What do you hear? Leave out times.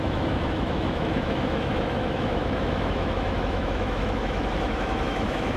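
Class 47 diesel locomotive's Sulzer twin-bank engine working hard as it pulls away with a train of coaches.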